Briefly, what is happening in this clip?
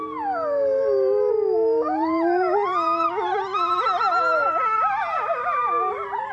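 A pack of wolves howling together in chorus, many long calls overlapping and gliding up and down in pitch.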